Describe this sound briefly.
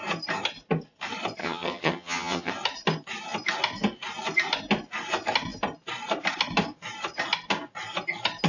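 Knife blade of laminated CPM 15V steel drawn through rope under a weighted rope-cutting test rig, a quick succession of short rasping, scraping strokes.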